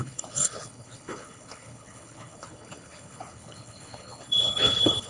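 Mouth sounds of eating chow mein noodles: a slurp as a forkful goes in at the start, small wet chewing sounds, then two sharp slurps near the end with a thin high whistle.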